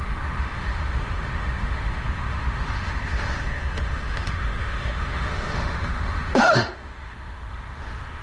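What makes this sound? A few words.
throat clearing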